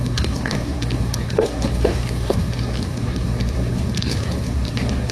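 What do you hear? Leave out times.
Cats eating from bowls.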